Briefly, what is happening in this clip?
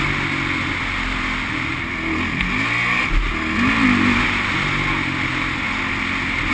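Sport ATV engine revving under load as the quad is ridden around a dirt motocross track, its pitch rising and falling again and again through acceleration and corners.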